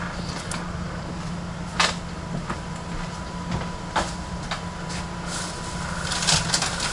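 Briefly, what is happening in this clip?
Steady low hum of a room air conditioner.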